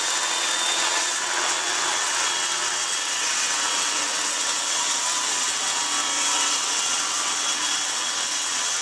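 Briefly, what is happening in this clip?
Corded circular saw fitted with a framing blade set to 3/4-inch depth, ripping along the grain through an oak hardwood floor plank: a steady high whine with the rasp of the cut, held at even speed.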